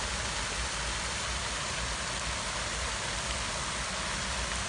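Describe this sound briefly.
Fountain jets, a ring of arcing sprays and a central jet, splashing steadily into a shallow pool: a constant hiss of falling water.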